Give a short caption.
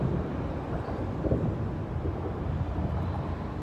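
Wind buffeting a phone's microphone outdoors: a continuous low rumble that swells and eases in gusts.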